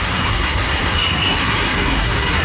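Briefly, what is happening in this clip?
Steady street traffic noise, with a low engine rumble from vehicles passing.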